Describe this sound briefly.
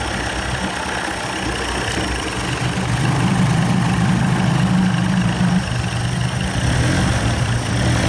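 1990s 30 hp Evinrude two-stroke outboard running during a cold-start warm-up, steady with no lean sneeze or popping.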